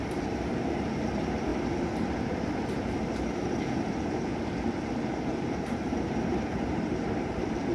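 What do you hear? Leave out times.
Thunderstorm rain: a steady, loud rushing noise with a low rumble in it and scattered sharp ticks of drops.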